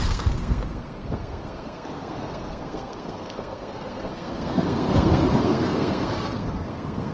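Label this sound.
ocean waves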